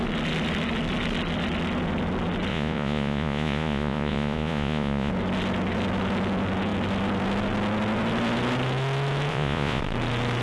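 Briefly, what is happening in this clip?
1985 Suzuki GS700ES air-cooled inline-four engine running at cruising speed under heavy wind noise on the microphone.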